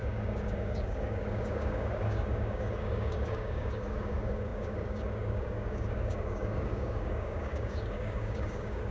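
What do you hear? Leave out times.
Steady low outdoor rumble with faint high-pitched ticks scattered through it.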